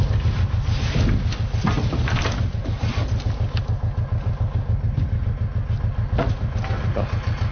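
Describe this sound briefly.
Ursus C-330 tractor's two-cylinder diesel idling with a steady low throb, while loose branches rustle and scrape across the trailer's wooden bed as they are pushed off by foot.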